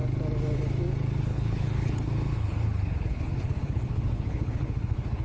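Motorcycle engine running at low speed as the bike slows, heard from the rider's seat, its steady low note breaking into a quick pulsing beat about halfway through.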